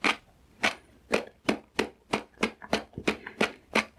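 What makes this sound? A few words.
mouth clicks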